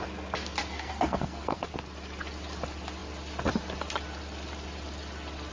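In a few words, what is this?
cookware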